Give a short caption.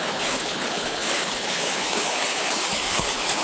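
Steady rush of a woodland stream flowing nearby, with a few faint steps in dry leaf litter.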